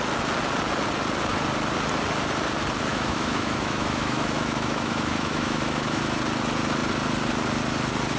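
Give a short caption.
Heavy rain pouring onto a road and cars, a steady hiss.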